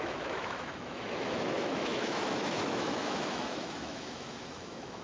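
Small surf breaking and washing up a sandy beach, one wave swelling to its loudest about one and a half to two and a half seconds in and then fading as it runs out.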